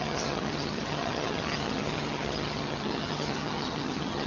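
Airliner on landing approach, its jet engines heard as a steady, even rumble and rush. A short tick comes near the end.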